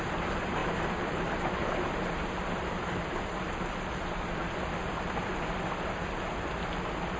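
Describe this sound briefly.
Heavy thunderstorm rain pouring steadily, a constant even hiss of downpour with no let-up.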